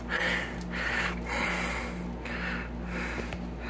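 Soft breathing close to the microphone, several quiet puffs through the nose, with a faint tap about a third of a second in.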